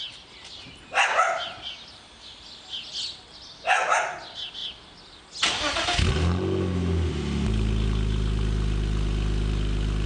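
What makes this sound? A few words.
car exhaust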